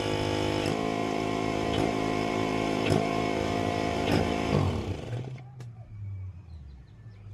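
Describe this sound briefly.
Pressure washer's small engine running steadily, with four brief dips in pitch.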